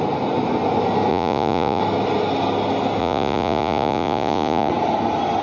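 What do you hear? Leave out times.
Heavy diesel engines of trucks and a bus running as they climb a steep hairpin bend.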